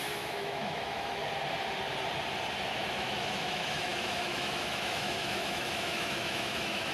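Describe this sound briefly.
W7 series Shinkansen electric train pulling into a station platform and braking toward a stop.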